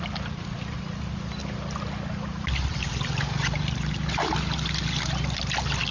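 A boat engine runs steadily underneath water trickling and splashing in a fish-trap net. About two and a half seconds in, the sound gets louder, with a thick run of small wet splashes and rustles as a hand works through the trapped fish and debris.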